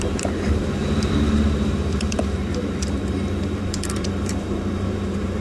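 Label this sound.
hand tools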